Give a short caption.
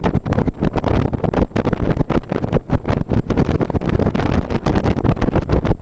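Wind buffeting the microphone of a moving motorcycle, a steady rushing flutter over the motorcycle's engine and road noise.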